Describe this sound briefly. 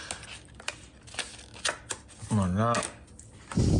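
Small craft scissors snipping through a sheet of patterned scrapbook paper in a run of short cuts, with the paper rustling and sliding on the cutting mat.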